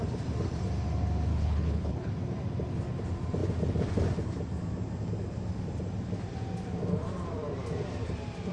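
A 2009 NABI 40-SFW transit bus under way, heard from inside, with its Caterpillar C13 diesel running as a steady low drone over road rumble. From about six and a half seconds in, a gear whine from the drive axle rises and falls in pitch.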